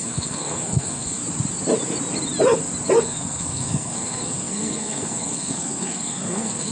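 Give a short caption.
Steady high-pitched chirring of insects in the grass.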